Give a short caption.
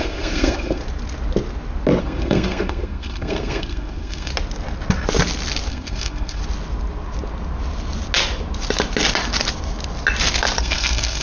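Unboxing handling noise: cardboard packaging scraped, flapped open and torn in short irregular bursts.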